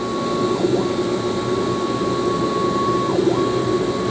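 Fusion3 3D printer's Z-axis stepper motors whining steadily as they drive the lead screws and raise the build plate. The whine briefly dips in pitch and recovers about a second in and again a little past the middle.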